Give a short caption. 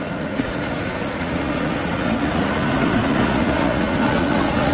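SNCF BB 26000 'Sybic' electric locomotive pulling a Corail Téoz train away from the platform.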